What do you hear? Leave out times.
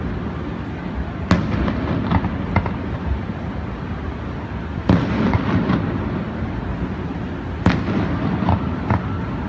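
Aerial fireworks shells bursting at a distance.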